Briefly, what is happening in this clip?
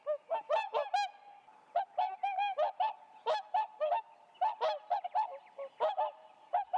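A flock of whooper swans calling: many short calls from several birds overlapping one another.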